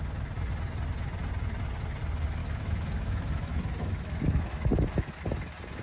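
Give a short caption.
Engine idling steadily, a low rumble.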